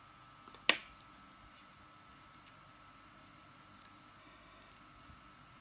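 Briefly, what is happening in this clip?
Small metallic clicks of needle-nose pliers and steel wire being handled and bent into a link.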